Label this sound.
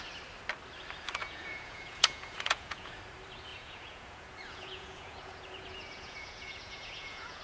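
bird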